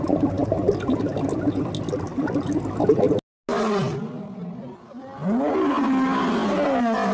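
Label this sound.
lion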